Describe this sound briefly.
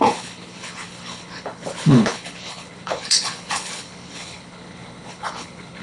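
A few short, sharp clicks and knocks of small objects being handled on a desk.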